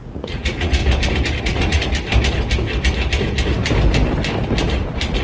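Rapid, uneven mechanical clicking, several clicks a second like a ratchet, over a low rumble; it starts under half a second in and keeps going.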